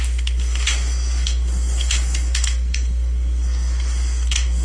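Irregular computer keyboard and mouse clicks, about ten scattered taps, over a steady low hum.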